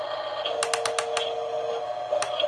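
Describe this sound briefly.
Double E F-96 1/14-scale RC skid steer loader working in a dirt box: a steady motor whine.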